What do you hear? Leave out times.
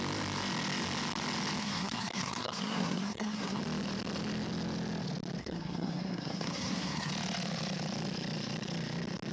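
Small off-road buggy's engine running continuously as the buggy drives over grass, its engine speed shifting a little up and down.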